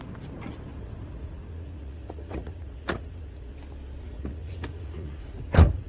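A car's passenger door is opened and a person climbs into the seat with a few clicks and knocks, then the door shuts with a heavy thump near the end. Under it runs the low steady hum of the idling car.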